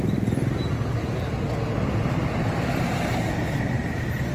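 Coach buses and motorcycles running close by as they move off in a convoy: a steady, loud, low engine rumble with traffic noise, and no single event standing out.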